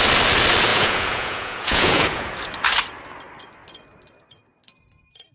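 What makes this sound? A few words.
machine gun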